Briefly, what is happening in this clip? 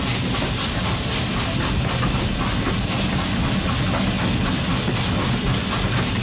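Train hauled by Norfolk and Western J class steam locomotive 611 on the move: a steady, loud running noise of the locomotive and cars on the rails.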